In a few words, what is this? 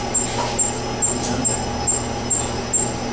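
insect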